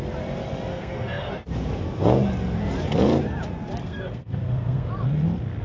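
Off-road truck engine revving hard on sand, its pitch climbing and falling in several surges. The sound breaks off abruptly twice.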